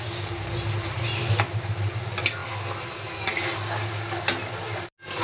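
Spatula stirring a simmering capsicum, potato and brinjal curry in a kadai: a steady sizzle with a light tap of the spatula against the pan about once a second. The sound cuts out briefly near the end.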